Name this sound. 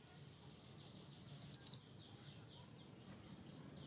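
minivet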